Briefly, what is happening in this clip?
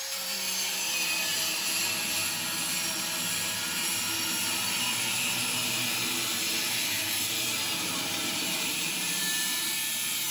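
Electric angle grinder cutting through steel pipe, a loud steady whine with a gritty cutting noise.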